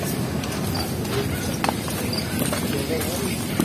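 A bull's hooves scuffing and pawing in loose sand, with a few faint knocks, over a steady low rumble.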